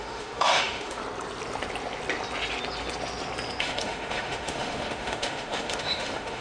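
A pan lid clinks once with a short ring against a steel pan about half a second in, as the lid comes off. After it comes the faint bubbling and small pops of a thick yogurt-based methi curry simmering on low heat.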